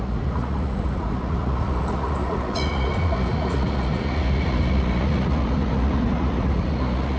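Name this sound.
light rail train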